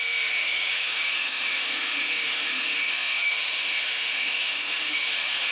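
A small electric tool running with a steady whirring hiss.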